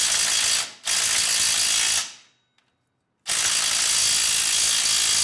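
DeWalt Atomic 20-volt brushless compact impact driver hammering on a 5/8-inch transmission mounting bolt in three long bursts with short pauses between. The bolt does not break loose: the small impact lacks the power for it.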